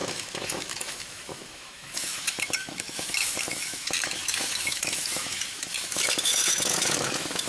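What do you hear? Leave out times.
Wooden kinetic sculpture running: a dense, continuous clatter and clicking of wooden levers, dowels and pulleys knocking as the mechanism cycles.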